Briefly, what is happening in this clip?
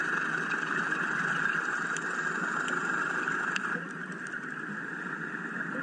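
Steady engine drone heard underwater, from the surface air-compressor engine that feeds a hookah diver's air hose.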